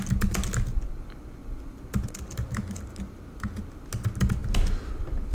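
Typing on a computer keyboard: quick runs of key clicks, densest in the first second and again near the end, with sparser taps between.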